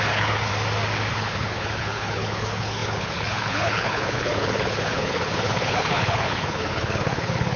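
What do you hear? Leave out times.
Helicopter running with a steady low hum of engine and rotor, with people talking over it.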